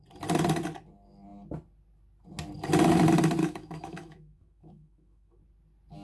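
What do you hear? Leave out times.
Jones D-66DL semi-industrial, straight-stitch-only sewing machine running and stitching fabric in stop-start runs.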